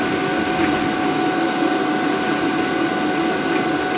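Electric blower fan of an inflatable bounce house running steadily, a constant drone with a thin, unchanging whine.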